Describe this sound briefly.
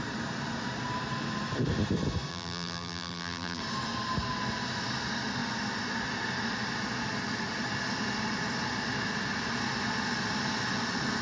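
Twin-engine regional jet taxiing in toward the gate, a steady jet engine whine and rush that slowly grows louder as it approaches.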